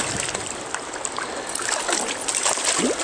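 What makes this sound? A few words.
stream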